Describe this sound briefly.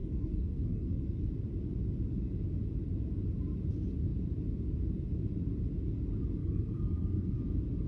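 Steady low rumble of an airliner's engines and airflow heard from inside the passenger cabin during the descent to land.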